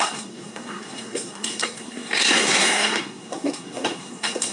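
Handling noises from someone rummaging under a workbench: scattered light clicks and knocks, with one longer rustle or scrape about two and a half seconds in.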